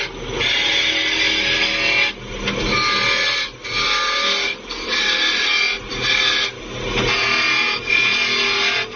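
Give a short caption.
Turning gouge cutting maple burl spinning on a wood lathe.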